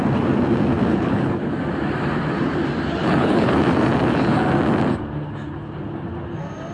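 Loud, steady roar of a jet aircraft's engine as the hypersonic test plane's scramjet takes over. It drops away suddenly about five seconds in to a quieter rumble.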